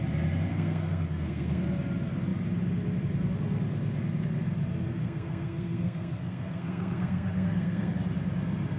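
2014 Camaro SS 6.2-litre V8 idling as it rolls slowly toward the line, a steady deep rumble, with a second V8 pickup idling behind it.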